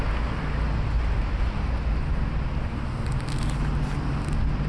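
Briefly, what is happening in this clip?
Street traffic.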